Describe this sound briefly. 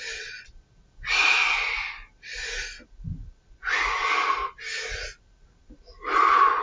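A man breathing hard from the exertion of clubbell swings.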